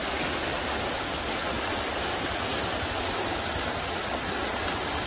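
Shallow river running fast over stones after rain: a steady, even rush of water.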